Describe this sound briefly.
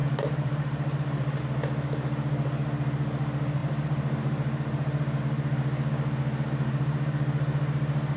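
Steady low machine hum, with a few light clicks and taps.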